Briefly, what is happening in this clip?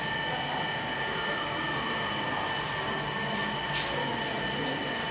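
A steady mechanical hum with a constant high, even whine and a low drone underneath.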